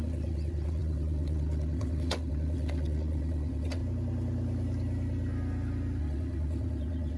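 1999 Toyota 4Runner's 3.4-litre V6 idling with its muffler cut out, a loud, steady low exhaust drone. Two sharp clicks stand out, a little under two and a half seconds in and again about three and a half seconds in.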